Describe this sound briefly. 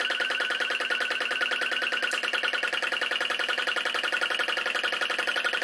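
Small flame licker vacuum engine running fast and driving a belted stepper-motor generator under electrical load: a steady whine over a rapid, even mechanical beat.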